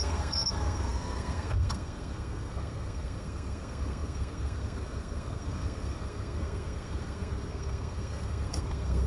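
Car engine idling, a steady low rumble heard inside the cabin, with a single thump about one and a half seconds in.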